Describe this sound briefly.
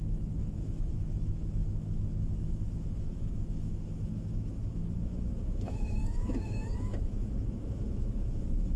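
A car driving along a road, heard from inside: a steady low engine and tyre rumble.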